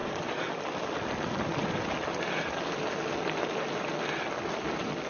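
Pan of vegetables and fried tofu cooking in their sauce, giving a steady sizzling hiss.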